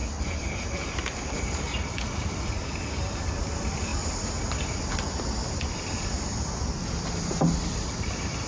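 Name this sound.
background noise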